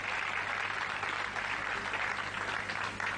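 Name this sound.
audience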